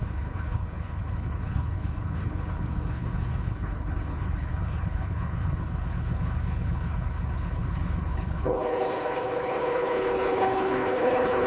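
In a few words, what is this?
train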